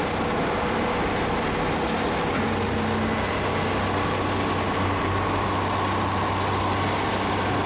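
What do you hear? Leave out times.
Heavy diesel engines of a Hyundai Robex 2900LC-3 crawler excavator and a loaded dump truck running steadily while the excavator loads soil.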